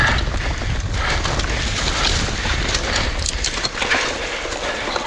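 Wind buffeting the microphone on a moving electric mountain bike, a deep steady rumble with scattered clicks and rattles from the bike over the ground. The rumble eases over the last second or two.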